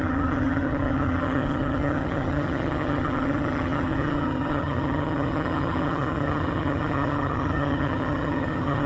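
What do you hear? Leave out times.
ATV engine pulling at a steady pitch while riding.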